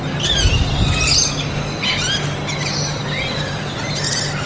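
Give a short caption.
Birds chirping outdoors.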